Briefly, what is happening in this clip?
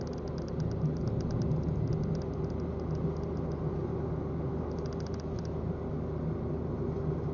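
A car's engine and road noise heard from inside the cabin while driving.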